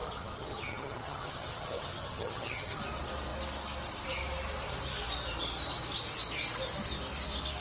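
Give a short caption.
Steady high-pitched drone of insects.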